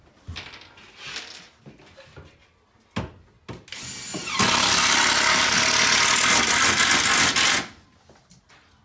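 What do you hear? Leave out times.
Cordless drill-driver driving screws into a kitchen wall-cabinet door hinge.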